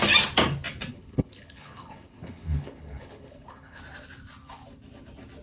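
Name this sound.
water faucet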